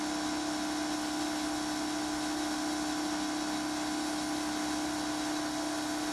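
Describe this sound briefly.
Pressure washer running steadily while its jet sprays the porch's wooden deck: a constant motor hum over an even hiss of spray, unchanging throughout.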